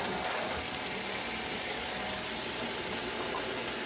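Scrambled eggs sizzling gently in a nonstick skillet on an electric stove: a steady soft hiss with faint crackles.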